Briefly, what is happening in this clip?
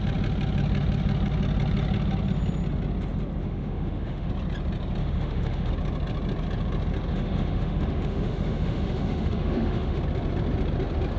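Diesel locomotive engine running steadily with a deep, even hum.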